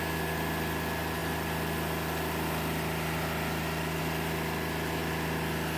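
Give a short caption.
Portable band sawmill running at a steady speed, its band blade cutting lengthwise through an English walnut log.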